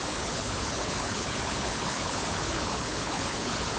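Steady rush of water from a waterfall and its rocky stream, an even unbroken noise at a constant level.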